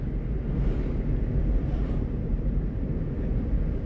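Steady low rumble of a moving vehicle's engine and road noise, heard from inside the cabin while driving.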